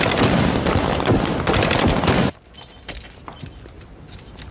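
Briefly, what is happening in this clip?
Heavy rifle gunfire.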